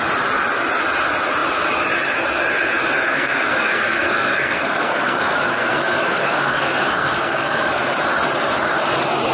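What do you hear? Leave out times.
Electric heat gun blowing steadily on freshly sprayed paint to dry it.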